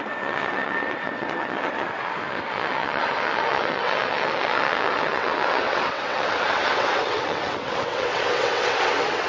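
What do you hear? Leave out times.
Four-engined Boeing 747-400 freighter's jet engines on final approach and landing.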